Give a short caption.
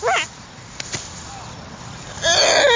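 A girl's non-speech vocal noises.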